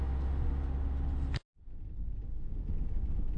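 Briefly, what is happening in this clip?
Car driving on a cobblestone road, heard from inside the cabin as a steady low rumble of engine and tyres.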